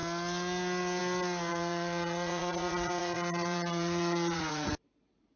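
Homemade robot lawnmower's electric motor running, a steady hum over a hiss, which stops abruptly about five seconds in.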